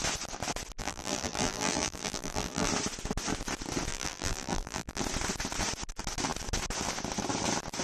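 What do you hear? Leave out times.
A 5000-wala firecracker string, a chain of thousands of small crackers, going off in a loud, unbroken rapid rattle of bangs.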